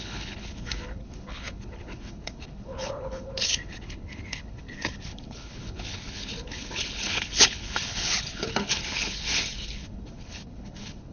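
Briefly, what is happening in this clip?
Short-handled hand hoe chopping and scraping in loose soil while digging up arrowroot tubers.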